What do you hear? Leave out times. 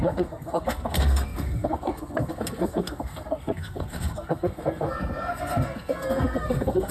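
Chickens clucking.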